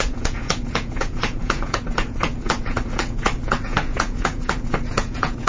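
Deck of tarot cards being shuffled hand to hand: a steady run of short, crisp card slaps, about four or five a second.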